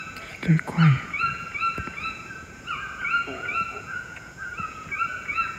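White-throated toucans yelping: a continuous run of short, clear calls, several overlapping at a few per second, with a brief low falling sound about half a second in.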